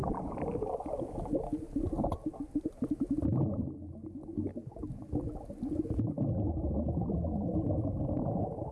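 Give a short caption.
Sea water moving around a submerged camera.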